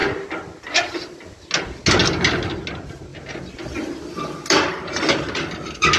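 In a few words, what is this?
handling noise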